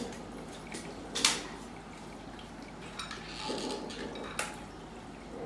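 Sharp clicks and snaps from stiff artificial twigs being cut and pushed into a flower arrangement, the loudest about a second in. Effortful breathing comes between them, because the twigs are hard to cut and press in.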